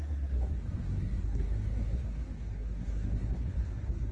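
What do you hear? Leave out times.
A car driving slowly: low engine rumble and road noise, the engine note rising and falling as it moves along.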